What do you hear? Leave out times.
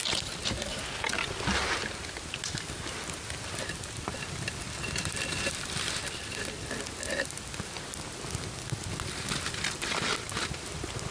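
Dry pine needles burning and crackling.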